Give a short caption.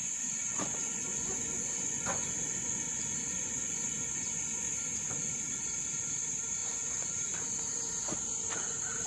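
Steady high-pitched insect chorus in the surrounding woods, with a few faint clicks and knocks scattered through it.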